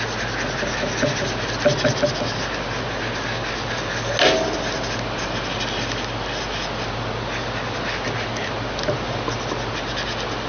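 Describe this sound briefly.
Paintbrush strokes on paper: a faint soft scratching.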